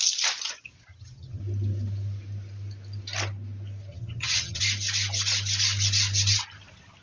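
Soapy water sloshing briefly in a basin, then a hand brush scrubbing a wet suit jacket on the floor in a quick run of short strokes from about halfway until near the end. A steady low hum runs underneath.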